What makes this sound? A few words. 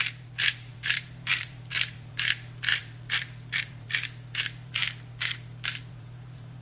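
seasoning dispenser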